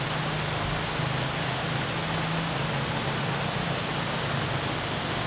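Steady, loud rush of falling water from a water feature, with a low steady hum beneath it.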